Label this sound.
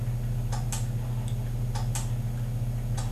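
relay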